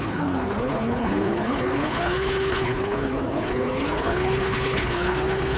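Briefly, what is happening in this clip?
Nissan S13's turbocharged 1.5JZ inline-six heard from inside the cabin while drifting, its revs rising and falling repeatedly with throttle.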